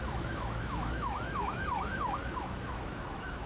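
A siren sounding in fast rising-and-falling sweeps, about three a second, growing louder toward the middle and then fading, over a low steady rumble.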